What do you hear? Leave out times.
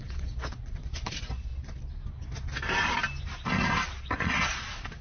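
Dry leaves and seed pods crackling and rustling as they are disturbed.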